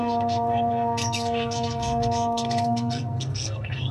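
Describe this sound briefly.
Small pet parrots chirping, with many short, high calls overlapping.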